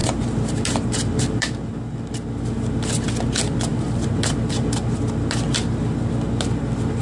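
Tarot cards being shuffled and handled: a loose, irregular run of soft clicks and flicks as the cards slide and snap against each other while a clarifying card is drawn.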